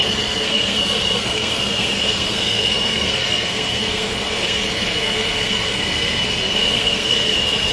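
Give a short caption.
Small battery-powered pen-style facial hair trimmer running against the cheek with a steady high whine over a hiss as it shaves off facial peach fuzz.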